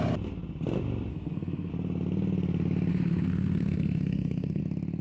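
Motorcycle engine running with an even, rapid pulse, growing louder about three to four seconds in and then easing off. A single knock sounds about a second in.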